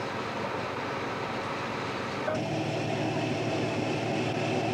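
Boat diesel engines droning steadily. About two and a half seconds in the sound cuts abruptly to a deeper, steadier engine hum.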